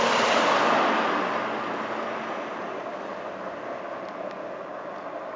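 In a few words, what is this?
car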